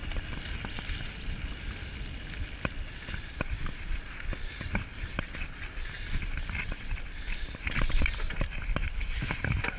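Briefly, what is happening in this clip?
Mountain bike ridden over a dirt trail: steady tyre and riding noise.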